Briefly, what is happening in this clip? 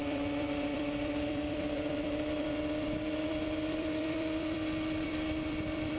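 Kawasaki ZX-6R inline-four engine running at steady revs.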